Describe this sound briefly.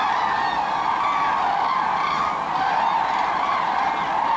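A large flock of common cranes calling in flight as they come in to roost, many overlapping calls merging into a continuous chorus.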